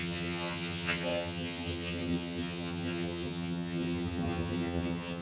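Masala-coated fish frying in hot oil in a pan: a steady sizzling hiss, with one sharp click about a second in.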